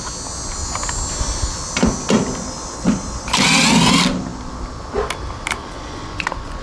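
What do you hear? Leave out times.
A Milwaukee M12 cordless impact driver runs in three short bursts, backing out the cover screws of a heat-pump condenser, with small clicks and knocks of handling between the bursts.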